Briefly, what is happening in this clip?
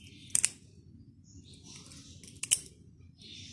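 Metal butterfly knife (balisong) being handled, its handles clacking against each other and the blade tang: a few sharp metallic clicks.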